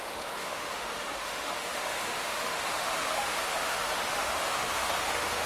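City bus pushing through deep floodwater, its bow wave and wake making a steady rushing, splashing wash that grows louder as the bus comes closer.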